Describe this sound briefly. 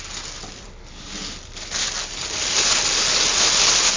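Clear plastic roasting sleeve crinkling and rustling as it is handled and opened out.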